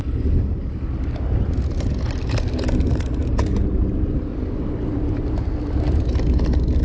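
Steady low rumble of the fishing boat's engine, with wind on the microphone. A few brief sharp clicks are heard over it.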